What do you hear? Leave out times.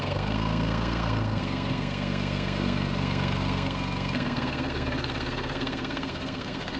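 Tohatsu four-stroke outboard motor starting up and running steadily.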